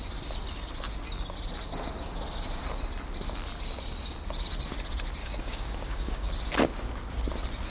Walk at sunrise through Blumenthalstraße. Birds, a pedestrian, a bicycle passing, pupils meeting in front of a school.
Cologne, Germany, January 2014